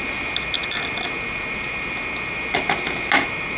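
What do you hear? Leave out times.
Light clicks and taps of a CPU cooler back plate and its mounting screws being handled and pressed into place against the rear of a motherboard.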